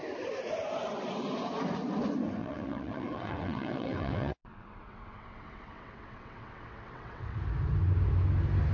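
F-22 Raptor fighter jet flying low overhead, its engine noise loud and wavering in pitch, cut off suddenly about four and a half seconds in. A second fighter jet's fly-by follows: steady jet noise that swells into a deep rumble for the last two seconds.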